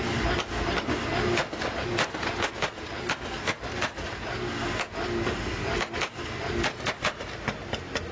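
A tuned car's engine running with a low rumble, cut through by an irregular string of sharp exhaust pops and crackles. The car moves off near the end.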